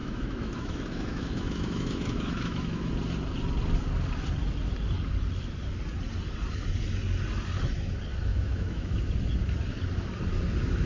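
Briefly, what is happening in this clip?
Road traffic.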